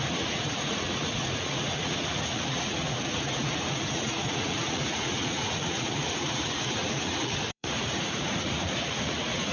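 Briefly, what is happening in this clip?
Waterfall pouring into a rocky pool.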